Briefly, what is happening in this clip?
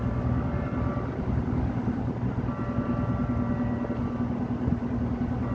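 Steady machinery drone of a cargo ship alongside, with a higher whine that fades in and out several times, heard while its mooring lines are being heaved in.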